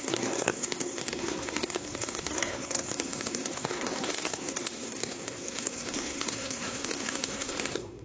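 Electric arc welding on steel: the arc's steady crackling sizzle, dense with fine pops, over a steady hum. It cuts off abruptly about seven and a half seconds in as the arc is broken, leaving a quieter hum and a soft knock.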